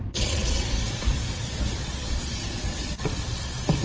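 Water running steadily from a tap, starting abruptly just after the start.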